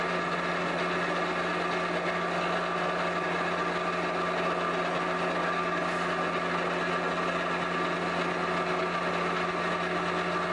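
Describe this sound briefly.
Clay pug mill's electric motor running with a steady low hum, pushing a log of clay out of its nozzle.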